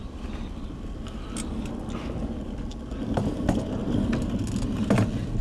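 Mechanic's creeper rolling on pavement under a motorhome, giving a low rumble, with three sharp knocks in the second half.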